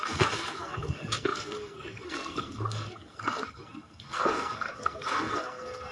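Pool water splashing and sloshing as a swimmer strokes and kicks on his back, coming in irregular surges about once a second.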